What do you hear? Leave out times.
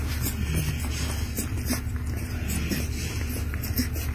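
Newborn puppies suckling at their mother's teats: scattered soft clicks and smacks over a steady low hum.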